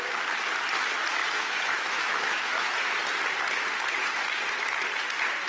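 Audience applauding, a dense, steady clapping from a large crowd.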